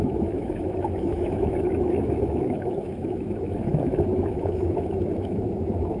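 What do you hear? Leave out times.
Underwater sound of scuba divers breathing through their regulators: muffled, continuous bubbling and gurgling of exhaled air, swelling in bursts as breaths are let out.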